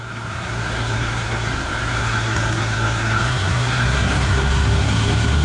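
Dodge Dakota pickup's engine running steadily at low revs as the 4x4 crawls up a slippery dirt hill, growing gradually louder.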